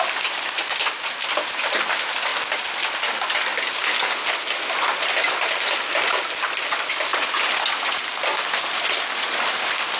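Hailstones of large-marble to golf-ball size pelting the ground and lawn in a heavy hail storm: a dense, steady hiss thick with sharp clicks and knocks.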